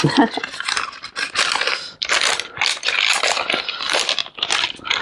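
Paper bag rustling and crinkling as it is handled and folded closed, in quick irregular bursts.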